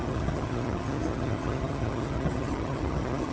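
Marker pen writing on a whiteboard: faint short strokes and taps as a word is written.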